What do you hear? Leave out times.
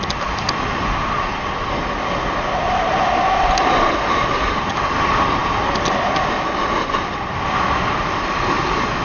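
Skis sliding and scraping over groomed snow on a continuous downhill run: a steady rushing, scraping noise with a few faint clicks.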